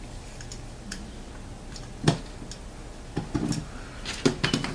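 Light clicks and taps of metal chainsaw engine parts being handled on a workbench as the ringed piston is worked into the cylinder, with one sharper knock about two seconds in and a cluster of quicker clicks in the second half.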